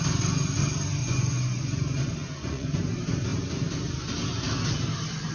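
A motor vehicle engine running steadily, a continuous low drone with hiss above it and no clear rise or fall in pitch.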